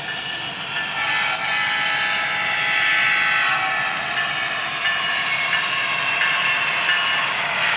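Model train's onboard sound system sounding a horn: a held chord of tones that breaks into shorter notes in the second half.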